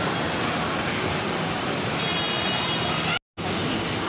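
Steady outdoor traffic and crowd noise, with a faint murmur of voices. The sound cuts out completely for a split second near the end.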